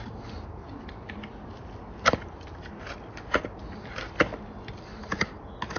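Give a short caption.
A metal hand tool picking and scraping at the sole of a shod horse's hoof: faint, irregular scrapes and small clicks, with a handful of sharper clicks where the tip catches.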